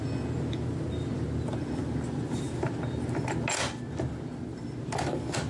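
Plastic clicks and snaps of a SchoolMate portable cassette player being loaded by hand: the tape going into the door, a sharp snap about three and a half seconds in, then two key clicks near the end as the piano keys are pressed. A low steady hum lies underneath.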